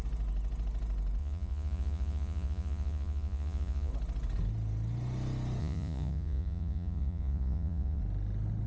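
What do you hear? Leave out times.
Motorcycle engine running as the bike pulls away and rides along the road.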